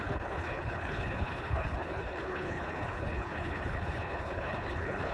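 Steady hum of an idling diesel railcar engine.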